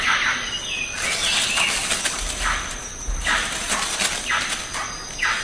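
Soft rustling of leaves and undergrowth in five or six short swishes, a hand-made Foley effect for a chimpanzee moving through the forest floor. A faint steady high tone sits underneath.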